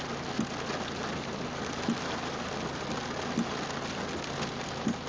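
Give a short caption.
Rain drumming steadily on the car's roof and windscreen, heard from inside the cabin.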